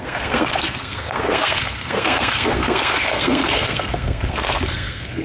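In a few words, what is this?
water splashing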